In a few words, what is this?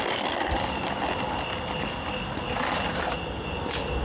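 plastic bag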